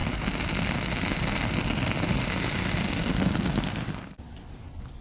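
Egg, tomato and cheese mixture sizzling and crackling in oil in a frying pan. The sizzle cuts off suddenly about four seconds in, leaving only faint small ticks.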